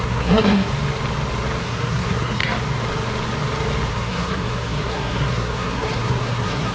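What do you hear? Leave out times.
Steady drone of running machinery, holding several constant tones, with a few light clicks and knocks scattered through it.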